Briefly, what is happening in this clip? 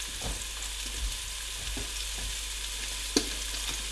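Chopped onion, garlic, red pepper and tomato sizzling in hot olive oil in an aluminium saucepan on a high heat: a steady sizzle with scattered crackles and a few sharper pops. This is the vegetables starting to sauté.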